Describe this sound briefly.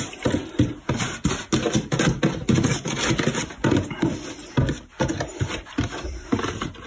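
Dried grass being tipped and picked out of a plastic tub into a stainless steel bowl: a steady run of crisp rustling with light taps and knocks of the plastic.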